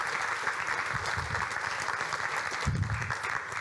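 Audience applauding steadily, with a short low thump about three seconds in.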